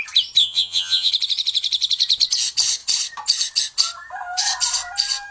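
White-rumped shama (murai batu) singing: a fast run of repeated high chirping notes for about three seconds, then harsh rasping notes in quick bursts, mixed with lower whistled phrases and a quick falling trill near the end.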